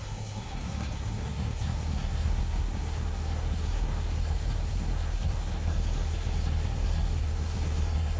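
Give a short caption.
Cessna 172's piston engine and propeller, heard from inside the cabin while the plane taxis on the ground after landing, running at low taxi power.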